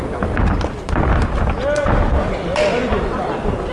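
Boxing gloves landing punches: a flurry of sharp impacts, several in quick pairs, over the first three seconds.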